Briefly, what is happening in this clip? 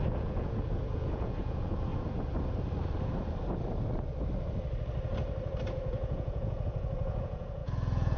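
Motorcycle engine running under way, with road and wind noise.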